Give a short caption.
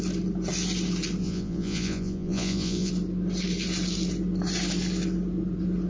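Hands squeezing and kneading salted chopped raw red onion in a steel bowl: irregular wet crunching and crackling squishes as the onion is pressed to soften it, over a steady low hum.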